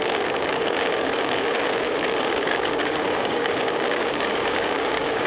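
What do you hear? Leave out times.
Steady rush of wind over the microphone of a camera riding along with a road bicycle at racing speed, with a constant droning tone running through it.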